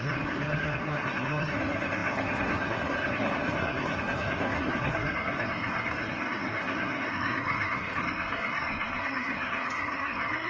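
Onboard sound system of a 5-inch gauge battery-electric Brush 0-4-0 shunter model playing a simulated diesel engine through its speaker, running with a steady rhythmic beat as the wheels turn on the bench. A low note drops out about two seconds in, and the engine note shifts near the end.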